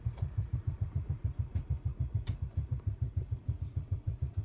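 Motorcycle engine idling: a steady low pulsing of about eight beats a second.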